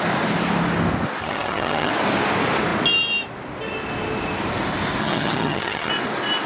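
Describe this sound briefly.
Steady road traffic and vehicle engines.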